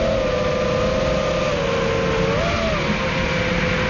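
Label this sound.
drone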